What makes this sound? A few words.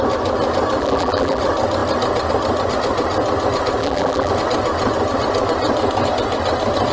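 sewing machine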